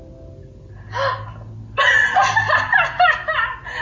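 A woman gasping and laughing from the vlog playing on a laptop: a short burst about a second in, then louder laughter from about two seconds in.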